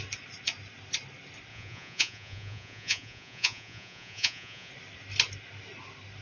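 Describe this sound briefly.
Kitchen scissors snipping through the shells of raw prawns along their backs: about ten sharp, irregularly spaced snips.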